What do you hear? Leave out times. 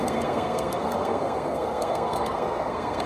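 Ride-on miniature railway cars rolling past on the rails: a rushing rumble of steel wheels on track.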